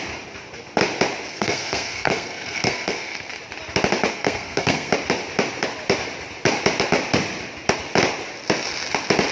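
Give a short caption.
Fireworks going off in a rapid, unbroken barrage.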